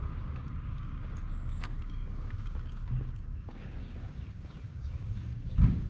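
Footsteps on a concrete driveway picked up by a body-worn camera, over a steady low rumble of movement and wind on the microphone, with a sharp click about one and a half seconds in and a louder clack near the end.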